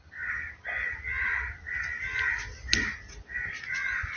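A crow cawing faintly, about eight short harsh caws in a row, with one sharp click about three seconds in.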